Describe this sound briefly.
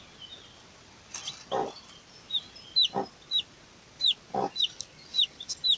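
Newly hatched chicks peeping beside a brooding hen.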